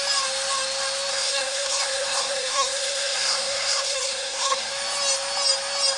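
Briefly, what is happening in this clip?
Handheld rotary tool running with a steady whine that wavers slightly in pitch under load, its bit grinding and rubbing along the edge of a Kydex holster shell.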